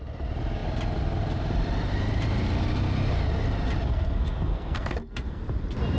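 Engine and road noise from a motorcycle being ridden, a loud, steady rumble that begins abruptly. A few sharp clicks and a brief dip come about four and a half seconds in.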